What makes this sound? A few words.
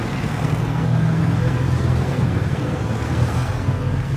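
motorcycle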